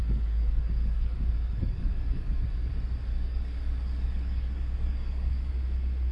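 Steady low rumble of a vehicle driving along a road, heard from the moving vehicle, with road and wind noise over it.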